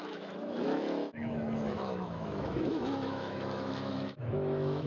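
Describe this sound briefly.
Off-road race truck engines revving hard over a dirt jump, the engine note climbing and dropping with throttle and gear changes. The sound comes as several short cuts of different trucks, each breaking off abruptly.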